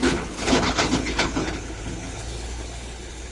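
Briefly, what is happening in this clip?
Tata Hitachi 200LC crawler excavator's diesel engine running steadily.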